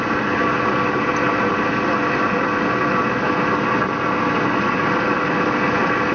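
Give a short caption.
Training aircraft's engine and propeller droning steadily in the cockpit on night final approach.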